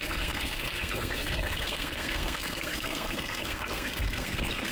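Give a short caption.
Water trickling and splashing steadily.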